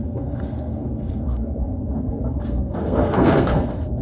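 Steady low room hum, with a brief rustling swish a little over two and a half seconds in as clothes and things on the bed are handled.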